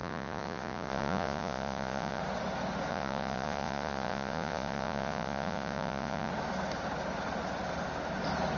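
Steady low rumbling noise that gets a little louder about half a second in.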